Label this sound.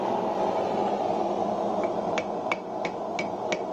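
blacksmith hammer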